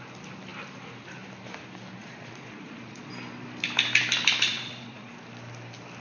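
A dog barking in a quick run of about six sharp barks lasting under a second, about four seconds in, over a low steady hum.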